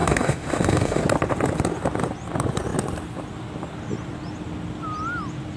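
Rapid crackling and rustling clicks for about three seconds, then a quieter outdoor background with faint high chirps of small birds and one short whistled bird call, rising then falling, near the end.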